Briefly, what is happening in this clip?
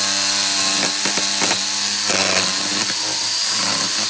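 Electric power tools working wood.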